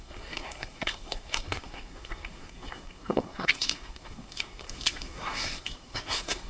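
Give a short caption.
Close-miked mouth sounds of a person chewing and biting a soft pastry coated in meat floss.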